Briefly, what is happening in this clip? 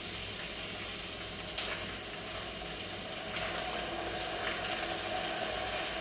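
Chopped onion frying in hot oil in a wok, a steady sizzle.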